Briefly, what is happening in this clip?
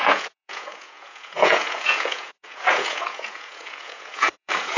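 Scattered hailstones striking hard surfaces close to a doorbell camera.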